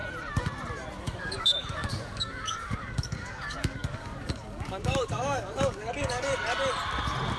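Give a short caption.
Basketball dribbling and bouncing on an outdoor hard court: repeated short thuds throughout, mixed with players' and onlookers' voices calling out.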